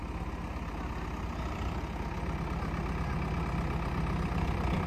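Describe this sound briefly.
Diesel tractor engines of a Sonalika 750 and a New Holland 3630 running steadily at low revs, with faint voices of onlookers over them.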